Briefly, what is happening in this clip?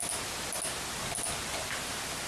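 Computer mouse button clicked about a dozen times at irregular intervals, many clicks coming as a quick double click of press and release.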